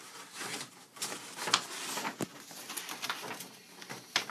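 Paper rustling and crinkling as a large folded instruction booklet is handled and unfolded, with a few sharp crackles of the paper.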